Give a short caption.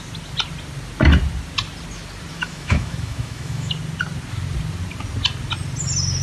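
Scattered chirps and two short, falling high calls from small wild birds.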